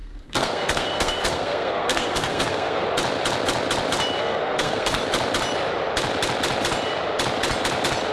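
SIG Spear LT 5.56 rifle fired in a rapid string of shots, a few a second without a break, starting about half a second in.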